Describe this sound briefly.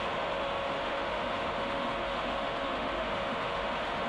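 Wood pellet production line running: a loud, steady machinery din with several whining motor tones.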